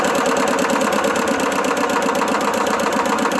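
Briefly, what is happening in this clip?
Single-cylinder Hatz diesel engine of a Bungartz T5 tractor running steadily.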